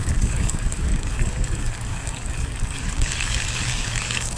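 Mountain bike being ridden, heard from a camera mounted on the bike: wind buffets the microphone with a constant low rumble, and the tyres hiss on the trail. A louder hiss swells a little past the middle and fades before the end.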